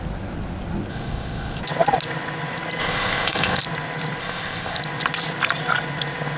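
Short wet squishes and crackles of a cotton swab with white polishing paste working over a wet coin, in scattered strokes starting about one and a half seconds in.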